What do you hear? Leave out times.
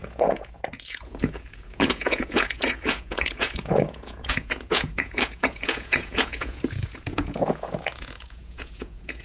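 A person chewing a mouthful of chocolate dessert.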